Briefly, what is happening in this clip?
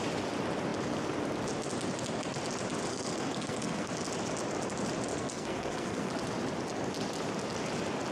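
Steady rain pattering.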